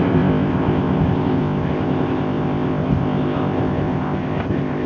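Steady road and engine noise of a moving car, heard from inside the cabin, with a faint steady low hum under it.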